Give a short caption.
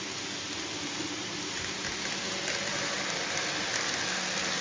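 N gauge model train running along the layout track: a steady rushing hiss of wheels and motor that grows louder as the coaches pass close.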